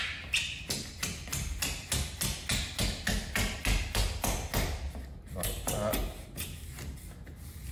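Vinyl graphic under application tape being rubbed down by hand and worked under a van's rubber window seal: a quick run of short, scratchy strokes, about three a second, that thins out for the last couple of seconds.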